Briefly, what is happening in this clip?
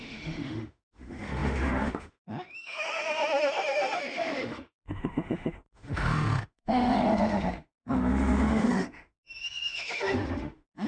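Horses neighing and whinnying: a run of about ten separate recordings, each broken off by a short silence, most with a wavering, shaking pitch.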